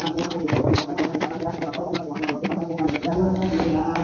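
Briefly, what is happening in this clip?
Indistinct voices talking in the background, with scattered sharp clicks and rustles from plastic wiring-harness connectors being handled.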